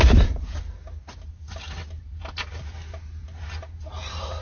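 A driftwood log scraping and sliding into a vehicle's cargo area, loudest in the first half-second, followed by faint rubbing and a few small knocks as the wood settles.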